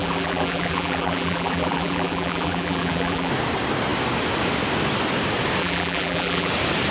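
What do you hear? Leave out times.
White water of a rocky stream rushing over boulders below a waterfall: a steady, even rush.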